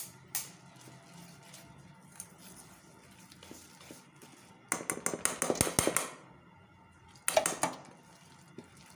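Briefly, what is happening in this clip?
Wire whisk beating thick gram-flour pakora batter in a steel bowl, clattering against the metal.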